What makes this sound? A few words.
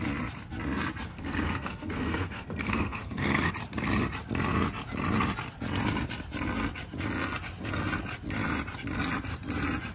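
dog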